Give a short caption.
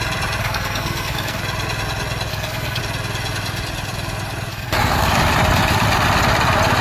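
Rebuilt rice harvester's engine running steadily.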